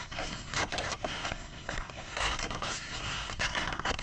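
Loud, irregular crackles and knocks of blanket fabric rubbing and pressing against the camera's microphone.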